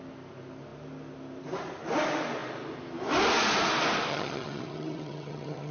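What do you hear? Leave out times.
Ferrari Enzo's V12 engine idling.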